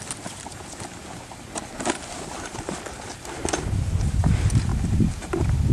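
A rider mounting a saddled horse: scattered clicks and knocks of saddle tack and the horse's hooves shifting on dirt. A low rumble builds from about three and a half seconds in.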